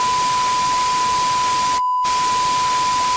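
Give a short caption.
Static-noise effect.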